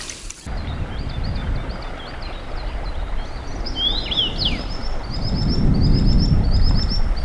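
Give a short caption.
Water splashing and sloshing as a caught fish is put into a keepnet at the water's edge.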